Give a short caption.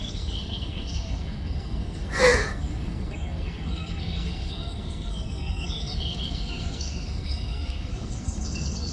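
Outdoor ambience: small birds chirping and trilling over a steady low rumble.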